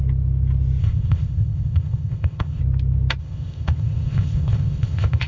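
Steady low rumble of the Infiniti G37's 3.7-litre V6 engine idling, with scattered sharp plastic clicks and taps as the lower steering-column trim is worked loose by hand.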